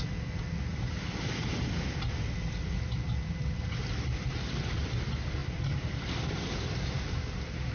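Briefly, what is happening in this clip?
Steady low rumble of wind on the microphone over lapping water, with a few sharp clicks.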